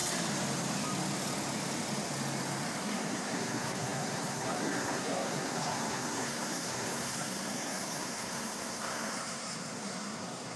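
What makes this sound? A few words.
car horn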